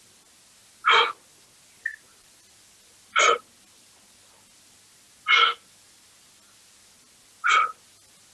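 A man's short, forceful exhales, four of them about two seconds apart, one with each effort of a one-arm overhead press with a weighted backpack.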